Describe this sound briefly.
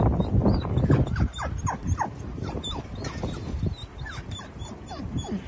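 A dog whining.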